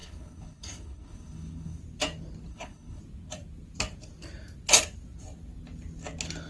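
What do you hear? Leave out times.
Scattered sharp clicks and short scrapes of a hand tool picking at the old wet-sleeve o-ring inside the cast-iron cylinder of a McCormick Deering type M engine, over a faint low steady hum.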